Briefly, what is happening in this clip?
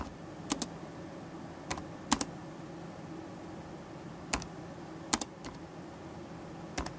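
Keys of a computer keyboard being typed one at a time, unevenly spaced.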